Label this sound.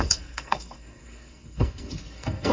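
recliner backrest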